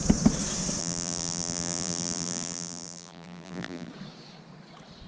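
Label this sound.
insects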